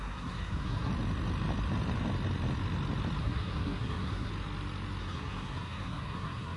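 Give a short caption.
A Kubota M6040SU tractor's four-cylinder diesel engine runs steadily under load as it pulls a disc plough through dry ground.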